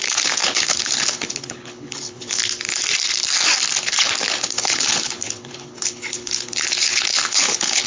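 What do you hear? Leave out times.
Foil trading card pack wrappers crinkling and tearing as they are handled and opened by hand. The crackling comes in bursts.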